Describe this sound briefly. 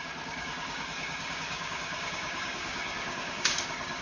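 A machine running steadily, with a fast even low pulse and a steady hum.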